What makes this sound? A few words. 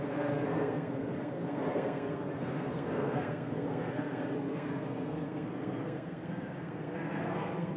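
engine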